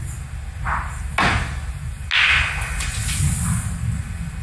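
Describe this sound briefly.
Snooker balls clacking.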